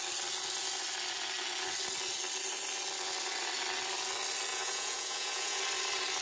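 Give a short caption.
Hopper spray gun running on compressed air, blowing texture coating onto a wall.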